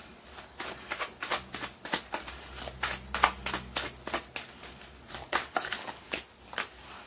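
Tarot deck being shuffled by hand to draw a card: a run of quick, irregular soft card clicks and riffles, with a faint low hum partway through.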